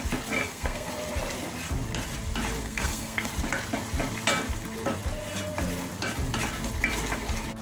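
Wooden spatula stirring and scraping thick red chilli chutney around a granite-coated pot, with irregular knocks against the pot, while the paste sizzles in its oil on the flame. The paste is cooked down to the stage where the oil has separated out.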